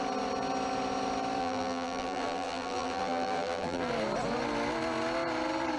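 MXP230 mini quadcopter's brushless motors and propellers whining steadily, heard through the onboard GoPro. About three and a half seconds in, the several tones wobble quickly up and down as the throttle shifts while the quad banks and rolls.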